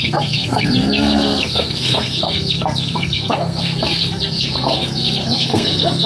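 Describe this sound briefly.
Chickens clucking and chirping, a steady run of short high calls.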